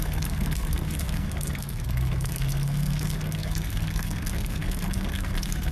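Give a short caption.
Steady rain falling, a dense fine crackle of drops hitting the wet brick and leaves.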